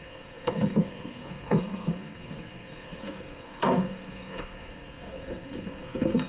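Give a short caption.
Screwdriver working the screws of a split air conditioner outdoor unit's wiring terminal block, loosening them to disconnect the power cable: small scattered metal clicks and scrapes.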